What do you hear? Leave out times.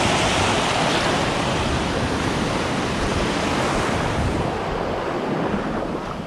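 Small surf waves breaking and washing over the shallows: a steady rush of water.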